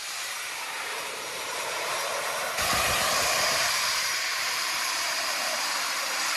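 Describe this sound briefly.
Gravity jet suit's small jet turbines running with a steady, loud rushing hiss and whine.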